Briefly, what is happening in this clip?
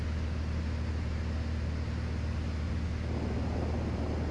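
Piper Turbo Arrow's turbocharged six-cylinder engine and propeller droning steadily in flight, heard from inside the cockpit.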